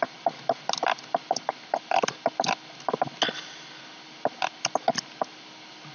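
Computer mouse clicking and its scroll wheel ticking: a quick, irregular run of small clicks that stops near the end.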